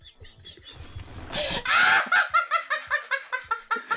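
Hearty human laughter: a breathy burst about halfway in that breaks into rapid, rhythmic ha-ha pulses.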